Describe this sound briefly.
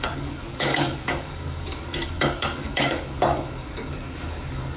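Steel adjustable wrench clinking against the chrome nut and angle valve of a sink's braided supply hose as the nut is tightened.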